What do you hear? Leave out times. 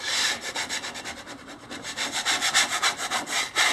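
Hand scrubbing of cement haze off a tiled countertop.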